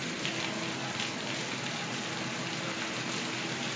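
Water pouring into a large tip bucket as it fills, a steady splashing hiss like rain.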